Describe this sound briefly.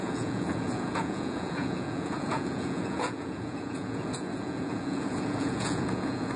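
Cabin noise of a Boeing 757 taxiing: a steady low rumble from the engines and rolling wheels, with occasional clicks and rattles.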